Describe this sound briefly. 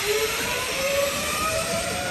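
Zipline trolley running down a steel cable, a steady whirring whine that rises in pitch as the rider picks up speed.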